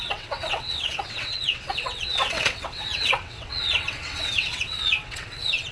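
A steady run of short, high peeps, each falling in pitch, about two a second, with lower clucks from chickens scattered among them.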